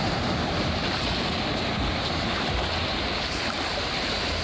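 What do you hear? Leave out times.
Small sea waves lapping and washing up a sandy shore: a steady hiss of surf with a low, uneven rumble underneath.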